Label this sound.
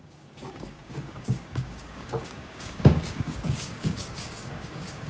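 cat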